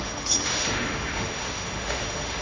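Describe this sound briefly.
Coats being hung on wall hooks by the front door.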